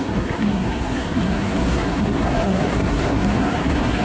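Wind buffeting the microphone as the bicycle rides along, a steady rumbling noise, with faint voices of other riders in the group.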